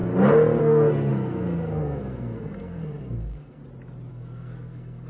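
Infiniti G35's 3.5-litre V6 exhaust with Motordyne Art Pipes test pipes, heard from inside the cabin: a loud rev that falls away over about three seconds as the throttle is let off, then a quieter steady drone. The owner notes a small exhaust leak at the Y-pipe.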